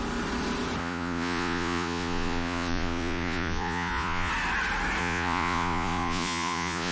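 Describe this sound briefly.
Car engines running hard in a chase, their pitch rising and falling.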